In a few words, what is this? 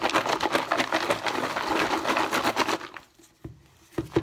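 shaken container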